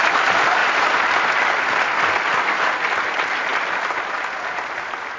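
Audience applauding, a dense clapping that dies down toward the end.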